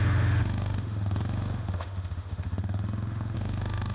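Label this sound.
ATV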